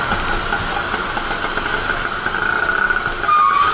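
Motorcycle engine running at low speed amid dense city traffic, heard through a helmet-mounted action camera's microphone. A brief high beep sounds about three and a half seconds in.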